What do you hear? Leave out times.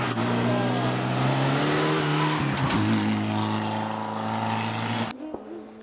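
Mitsubishi Lancer Evolution X rally car's turbocharged four-cylinder engine running hard as the car drives close past.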